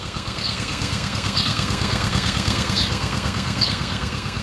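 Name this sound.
vehicle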